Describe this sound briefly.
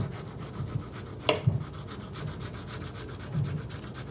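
Side of a green colored pencil shading across paper: faint, steady rubbing of even strokes.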